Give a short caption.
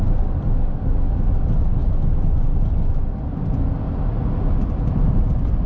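Steady low rumble of a car driving at road speed, heard from inside the cabin: engine and tyre noise on pavement.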